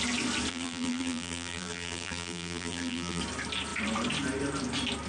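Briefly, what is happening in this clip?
Hot oil sizzling and crackling steadily as a poori deep-fries in a kadai, pressed with a slotted spatula so that it puffs up.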